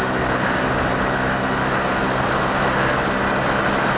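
Car driving along a street, heard from inside the cabin: a steady engine hum under constant tyre and road noise.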